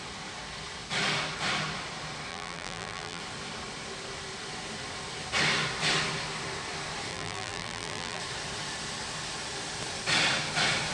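Black Hills Central Railroad steam locomotive working, a steady rush of noise broken by three paired chuffs about four and a half seconds apart.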